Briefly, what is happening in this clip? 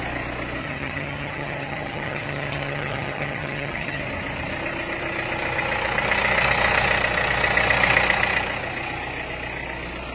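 Medium bus's diesel engine idling steadily.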